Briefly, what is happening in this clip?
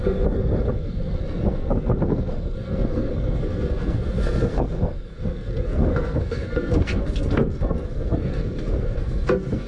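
Strong wind buffeting the microphone over choppy water, a steady low rumble with scattered short clicks and knocks.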